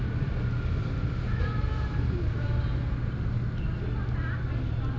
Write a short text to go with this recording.
Outside the market, Bird call, Small village, traffic sound, Chicken cry, Binaural recordings, Sony PCM D100+ Soundman OKM II